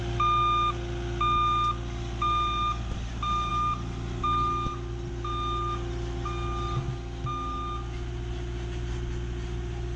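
Caterpillar 257D compact track loader's backup alarm beeping about once a second over its steady diesel engine as the loader reverses up onto a trailer. The beeps stop about seven and a half seconds in, when the loader stops backing, and the engine keeps running.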